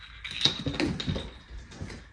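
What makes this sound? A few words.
cat paws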